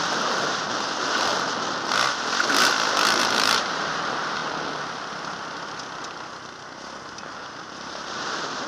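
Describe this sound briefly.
Yamaha motocross bike's engine being ridden hard, the throttle opening and closing so the noise surges and falls away several times.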